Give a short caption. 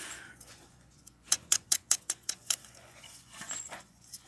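A chained puppy tugging and biting at a wooden stick, with occasional small puppy noises.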